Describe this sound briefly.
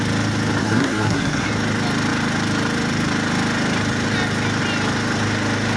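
Engine of a homemade pivoting-axle swamp vehicle running steadily under load as it drives through boggy ground.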